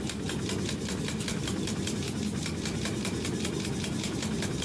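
A 50 kg mechanical power hammer running and striking a red-hot steel cleaver blank with rapid, evenly spaced blows, several a second, over the steady rumble of the machine, drawing out the blade while it is forged hot.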